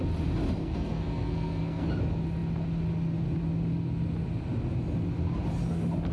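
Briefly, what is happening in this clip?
Running sound inside the motor car of a JR 103 series 1500 subseries electric train (MoHa 102-1512) under way: a steady traction-motor and gear hum over the rumble of wheels on rail, with occasional faint clicks at rail joints.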